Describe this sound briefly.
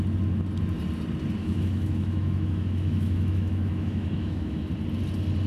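A John Deere tractor and its McHale Fusion round baler-wrapper running steadily while baling silage: a continuous low engine drone with a faint steady mechanical whine above it.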